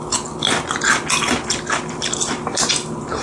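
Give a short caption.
Close-miked eating of fried chicken.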